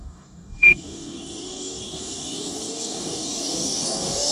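A short beep about a second in, then the Freewing Avanti S's 80 mm electric ducted fan spooling up for takeoff: a whine that rises steadily in pitch and loudness as the jet begins its takeoff run.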